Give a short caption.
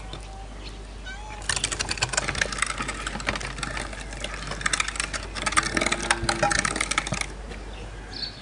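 Hand-cranked meat grinder mincing raw meat: a dense run of crunching, clicking noise as the handle is turned.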